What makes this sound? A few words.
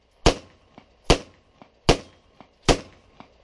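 pistol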